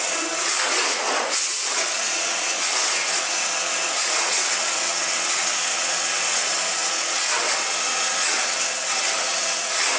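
Brother M140X1 compact 5-axis machining center cutting a part under flood coolant: a steady spindle whine with several high tones over the hiss of coolant spray. It breaks off briefly about a second in, and a louder rush of noise comes near the end.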